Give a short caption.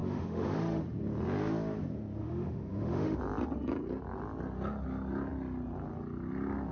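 Can-Am Renegade ATV's V-twin engine revving up and down over and over as the quad is driven through deep water, with the tyres churning and splashing.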